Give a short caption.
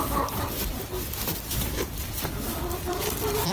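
Young goat kids bleating.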